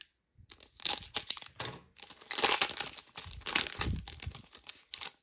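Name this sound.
card pack wrapper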